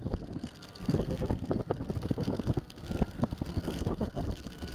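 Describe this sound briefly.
Eglide 42 electric skateboard rolling at speed over asphalt: a continuous low rumble and rapid rattle from the wheels and deck, with a few brief lulls.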